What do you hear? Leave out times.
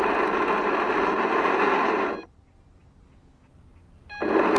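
Motor of a radio-controlled model boat, heard from a camera on board, running in three bursts.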